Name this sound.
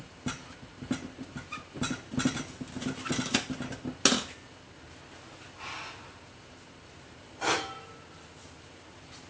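spatula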